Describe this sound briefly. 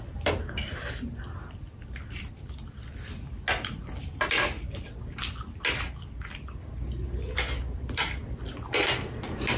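Close-up eating sounds: instant noodles being chewed and slurped, with scattered light clicks and scrapes of chopsticks and a fork on china plates.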